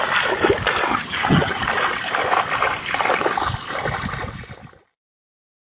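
Bare feet splashing and squelching through mud and shallow water in irregular steps, over a wash of trickling water. The sound fades and cuts to silence about four and a half seconds in.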